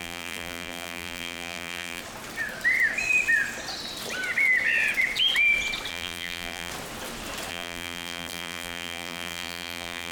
Dartington, Devon, UK - soundcamp2015dartington blackbird at hall in dark